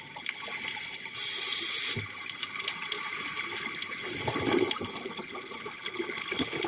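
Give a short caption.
Underwater scuba breathing.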